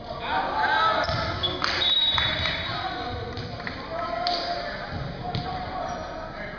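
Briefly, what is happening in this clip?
A volleyball being hit and bouncing on a hardwood gym floor, heard as irregular sharp knocks that echo in a large hall.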